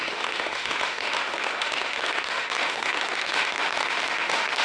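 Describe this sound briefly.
Audience applauding steadily, a dense wash of many hands clapping.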